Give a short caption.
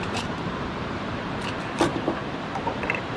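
Steady rushing wash of beach surf and wind, with a few small clicks and taps of fishing tackle being handled.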